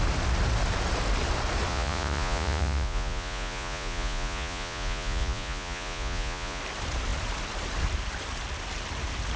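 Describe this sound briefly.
Rushing water of a small mountain-creek waterfall pouring into rock plunge pools.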